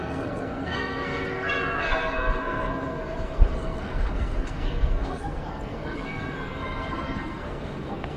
munich, 2008, the Rathaus-Glockenspiel chimes, invisisci